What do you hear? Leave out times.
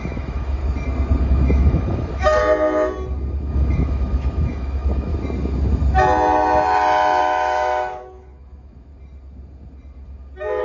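New Jersey Transit diesel locomotive No. 4105 approaching, its engine's heavy low rumble growing louder. Its multi-note air horn sounds one short blast.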